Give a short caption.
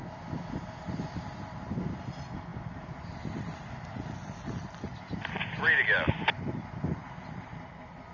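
An EMD MP15 diesel switcher's engine rumbles as the locomotive moves away.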